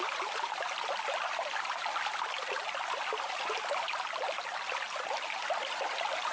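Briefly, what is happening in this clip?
Brook water babbling steadily, a dense patter of small splashes with no lull.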